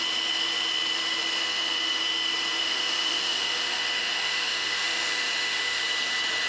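Leaf blower running steadily into the compressor inlet of a Buick Grand National turbocharger, spinning the turbine up before the propane is lit: a steady rush of air with an even, high whine.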